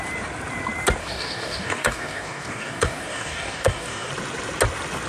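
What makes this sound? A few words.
chopping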